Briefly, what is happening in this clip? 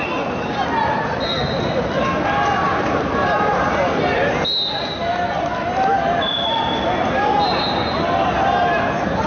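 Crowd and coaches' voices filling a gym.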